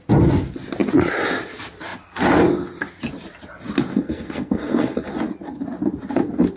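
Handling noise as a plastic jerry can is carried and lifted: irregular rustles, scrapes and knocks, the loudest knock about two and a half seconds in.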